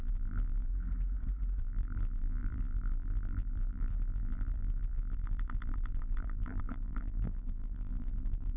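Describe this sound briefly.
Riding noise from a bicycle with knobbly tyres, taken from a handlebar camera: steady wind buffeting on the microphone and a rumble of the tyres on tarmac.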